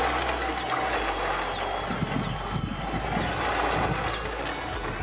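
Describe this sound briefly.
Tamiya TT-02 radio-controlled car driving past on gravel, its electric motor whining and its tyres crunching over the loose stones.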